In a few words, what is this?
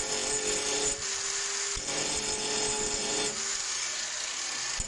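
angle grinder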